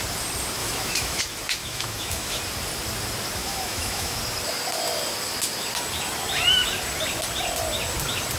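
Forest birds calling: one gives low, repeated hooting notes every second or two, and a run of short, quick chirps from another bird comes in near the end. Under them runs a thin, high, steady whine, and there are a few sharp snaps, the loudest about a second in.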